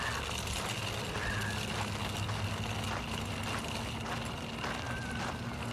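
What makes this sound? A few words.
footsteps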